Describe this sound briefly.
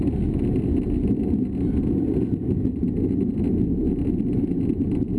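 A glider rolling on its wheel along a paved runway after landing, heard from inside the cockpit as a steady low rumble from the wheel and airframe, with two brief knocks.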